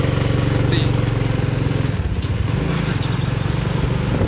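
Motor scooter engine running while riding, heard from on board. It gives a steady hum for about two seconds, then the note becomes rougher and less steady.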